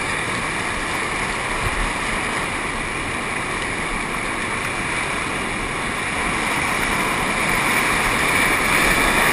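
River rapids rushing, a steady whitewater hiss heard from a paddle raft, growing louder in the second half as the raft nears the rapid.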